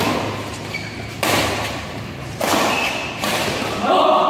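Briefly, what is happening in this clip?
Badminton doubles rally: irregular sharp smacks of rackets striking the shuttlecock and thuds of players' footwork on the court, with players calling out between shots.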